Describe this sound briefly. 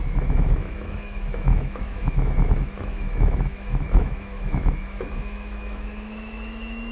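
Electric hand mixer whirring as it beats sponge cake batter in a plastic bowl.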